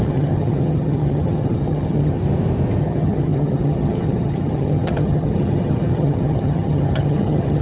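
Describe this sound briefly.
Steady engine and tyre rumble heard inside the cab of a Scania R500 truck cruising at motorway speed.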